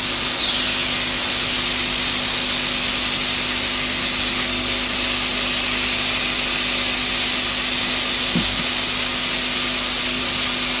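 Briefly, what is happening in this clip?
Automatic small-bottle filling and capping line running: a steady machine hum under a dense hiss, with two short falling squeaks.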